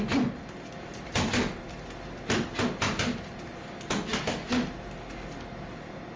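Boxing-gloved fists punching a wall: about a dozen heavy thumps in four quick flurries of two to four blows each, over a steady background hum.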